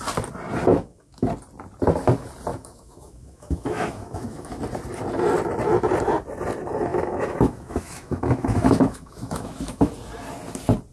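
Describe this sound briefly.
Tissue paper and a cloth dust bag rustling as leather knee-high boots are handled in and out of a cardboard shoe box, with scattered sharp knocks of the boots against the box.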